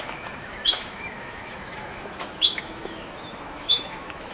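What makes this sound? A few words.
bird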